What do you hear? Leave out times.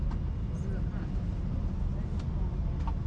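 Steady low hum inside the cabin of a parked Airbus A330-200, from its air-conditioning, with faint passenger chatter and a few light clicks.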